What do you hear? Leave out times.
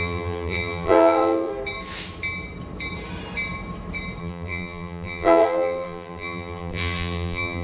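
Diesel locomotive creeping past at low speed with its bell ringing steadily. A heavy engine rumble and a few wheel squeals come first.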